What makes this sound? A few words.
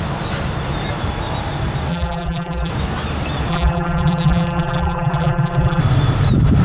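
train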